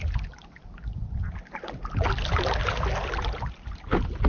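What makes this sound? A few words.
water splashing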